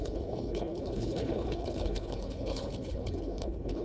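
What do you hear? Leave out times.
Small kindling fire catching and crackling, with many sharp snaps over a steady low rumble.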